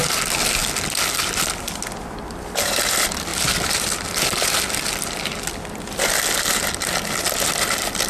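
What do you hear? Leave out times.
A disposable plastic glove crinkling as a hand handles sauce-coated chicken drumettes and moves them into an air fryer basket.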